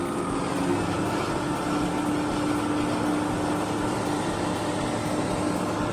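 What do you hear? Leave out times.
Engines of construction machinery running steadily in a continuous hum.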